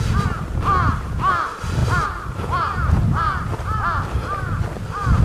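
Crows cawing in a long run of short caws, two or three a second, over a low rumble.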